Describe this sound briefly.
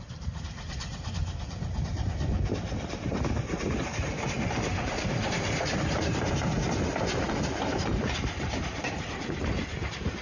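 Steam train passing close by: the locomotive and its coaches rumble past, wheels clicking over the rail joints.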